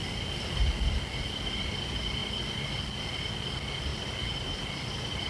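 Crickets trilling steadily in a continuous high-pitched chorus, with a brief low rumble about half a second in.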